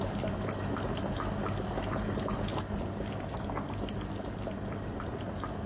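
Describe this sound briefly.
Chicken legs simmering in tomato sauce in a frying pan.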